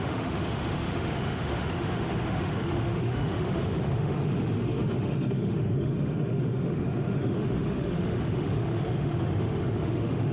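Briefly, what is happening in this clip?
Automatic tunnel car wash heard from inside the car.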